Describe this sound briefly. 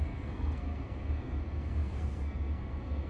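A DAF CF 480 lorry's PACCAR MX-13 diesel engine and road noise while driving.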